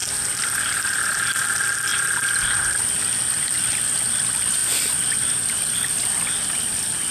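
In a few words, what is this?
frog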